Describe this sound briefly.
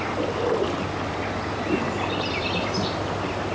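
Steady rush of river water flowing below a dam, with small birds chirping briefly now and then.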